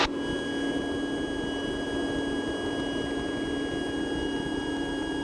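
Steady electrical whine of several fixed tones over faint hiss in the Cessna 150's intercom and headset audio. The broad cabin noise cuts off abruptly just after the start, leaving only the whine, and one tone steps down in pitch near the end.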